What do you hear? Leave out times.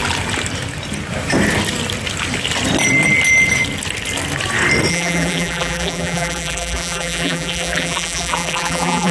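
Water running from the open end of a garden hose, trickling and splashing onto a small toy car and the grass.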